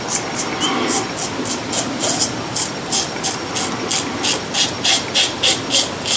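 West Coast Shaving 3D Wrap safety razor with a Rockwell double-edge blade scraping through lathered stubble on the upper lip and chin in short quick strokes, about three a second.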